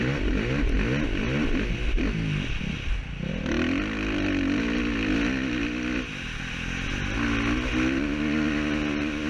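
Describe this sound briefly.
Dirt bike engine under hard riding, its note rising and falling over and over as the throttle is opened and rolled off through the gears.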